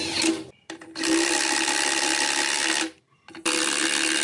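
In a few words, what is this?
power tool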